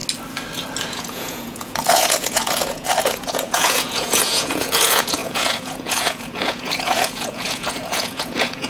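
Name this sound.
chewing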